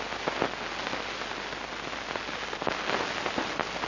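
Steady hiss and crackle of an old film soundtrack, with scattered clicks and pops, two louder ones near the end.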